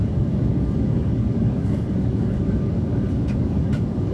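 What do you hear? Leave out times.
Steady low rumble of an Embraer 175 jet's cabin in flight: airflow and its twin turbofan engines heard from a window seat.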